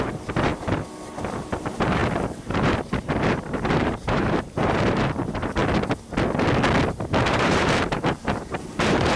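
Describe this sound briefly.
Heavy wind buffeting the microphone at the open window of a fast-running passenger train coach, over the coach's running noise on the rails. An oncoming train passes on the adjacent track.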